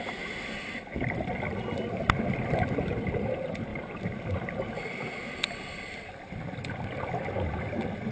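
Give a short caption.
Underwater sound through a GoPro HD Hero's waterproof housing.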